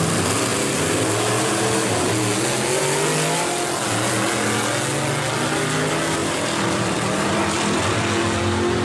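Two vintage gasser drag cars launching side by side and accelerating hard down the drag strip, their engines revving loud, with the pitch climbing again and again.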